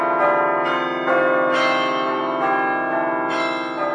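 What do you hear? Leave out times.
Church bells pealing, many bells struck in quick succession with their ringing tones overlapping.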